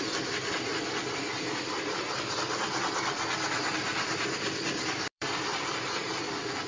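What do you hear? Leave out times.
Handheld torch flame burning with a steady hiss as it is passed over wet acrylic pour paint to pop surface bubbles.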